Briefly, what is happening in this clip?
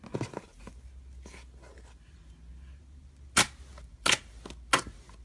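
Hands squeezing and poking slime, including slime packed with foam beads: a string of sharp pops, clicks and crackles.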